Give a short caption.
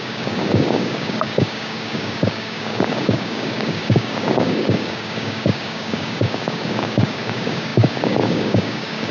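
Heartbeat sound.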